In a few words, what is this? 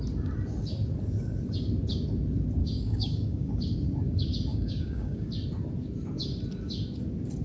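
bird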